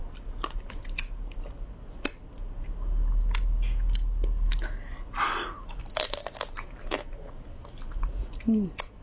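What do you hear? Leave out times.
Close-miked eating of spicy braised shell-on seafood: bites and crunches through shell in clusters, with chewing and wet mouth sounds in between. A low steady hum runs underneath.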